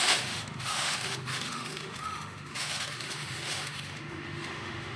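Thin plastic bag crinkling, then water sloshing and gurgling as a bag of catfish fry is opened and tipped into a tarpaulin pond, over a steady low hum.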